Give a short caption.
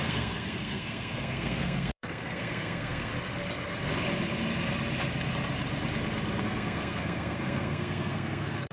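440 cubic-inch Mopar big-block V8 running through high-performance exhaust manifolds and dual exhaust, idling and moving the car at low speed.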